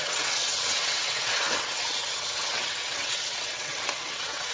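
Mutton and ground spices sizzling steadily in hot oil in an open pressure cooker, with the scrape and stir of a spatula through the meat: the masala being fried (bhuna) before yoghurt and water go in.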